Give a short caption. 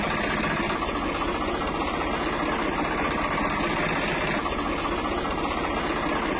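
Tractor engine running, a clip laid over the picture. It opens with a few even pulses.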